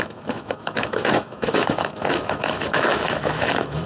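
Irregular crinkling and rustling handling noise, with a sharper crackle about a second in.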